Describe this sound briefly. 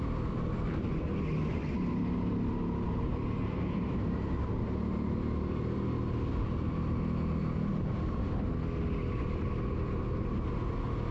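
270cc kart engine running hard at speed, its pitch rising and falling as the kart brakes and accelerates through the corners, with short high squeals, likely from the tyres, several times.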